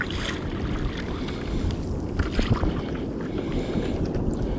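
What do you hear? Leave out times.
Water lapping against a sit-on-top fishing kayak's hull, with wind on the microphone and scattered small clicks and knocks.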